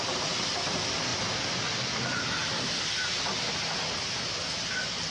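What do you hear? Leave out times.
Loose bulk material sliding out of a tipped dump truck body in a steady, continuous rushing hiss.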